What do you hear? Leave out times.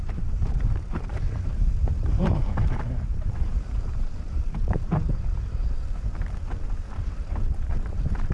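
Mountain bike descending rough dirt singletrack, heard from a helmet camera. Wind rumbles on the microphone, and the bike rattles and knocks over the bumps throughout.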